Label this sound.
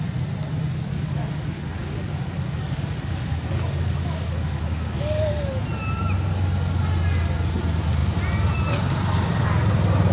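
vehicle engine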